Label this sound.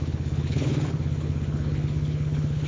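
ATV engine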